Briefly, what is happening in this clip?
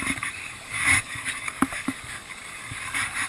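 Small splashes and water sloshing beside an inflatable fishing boat, with scattered light knocks and clicks of gear against the boat's frame.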